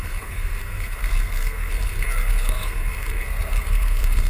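Low, fluctuating rumble of a 4x4 climbing a steep rutted dirt track, heard from inside the cabin; it grows louder about a second in and again near the end.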